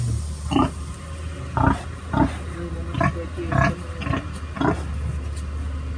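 A pig grunting about seven times in short, irregular grunts, falling quiet about five seconds in.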